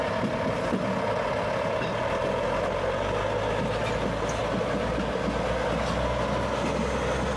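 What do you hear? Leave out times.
A hi-rail truck's diesel engine running as it hauls a string of ballast hopper cars along the track, the sound growing steadily louder as it comes near.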